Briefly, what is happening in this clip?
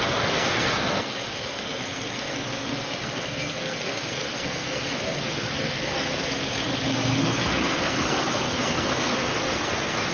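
O gauge three-rail model trains running on the layout.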